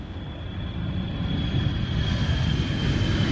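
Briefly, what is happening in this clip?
Narrow-body twin-engine jet airliner on its take-off run and lift-off from a wet runway, engines at take-off thrust.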